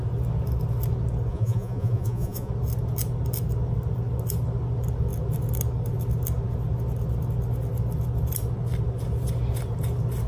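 A thin pick and fingernails scratching a dry, dandruff-flaked scalp between braided twists: a run of short, irregular, crisp scratching strokes over a steady low hum.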